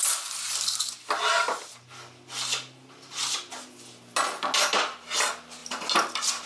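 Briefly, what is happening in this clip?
Steel hand tools clinking and clattering against wooden boards as a framing square, tape measure and small C-clamps are handled and set down.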